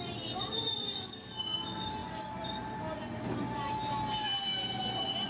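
Electric multiple-unit train braking as it pulls into a station, its brakes and wheels squealing in several long, steady high tones over the low rumble of the cars.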